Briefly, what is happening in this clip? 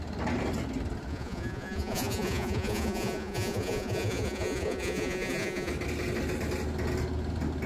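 Heavy diesel engine of a Hyundai crawler excavator running steadily, with repeated knocks and clatter of rock and soil as the bucket digs and dumps into a tractor trolley.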